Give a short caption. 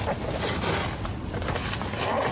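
Irregular rustling with scattered light clicks and taps, over a steady low rumble.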